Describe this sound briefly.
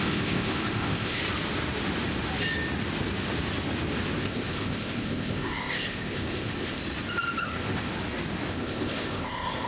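Freight train cars, tank cars and covered hoppers, rolling past with a steady loud rumble of steel wheels on rail.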